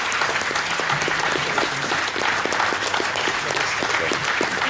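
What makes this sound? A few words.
applause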